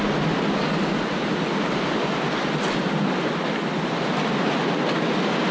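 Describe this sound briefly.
Steady rush of sea waves washing against the shore, with a few faint clicks.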